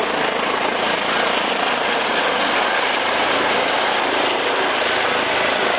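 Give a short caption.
Emergency medical helicopter, a Eurocopter EC135, hovering close by and coming down to land. It makes a steady, dense rush of rotor and turbine noise with a faint high whine.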